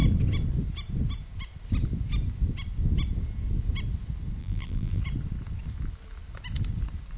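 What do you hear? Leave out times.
Wind gusting on the microphone in surges.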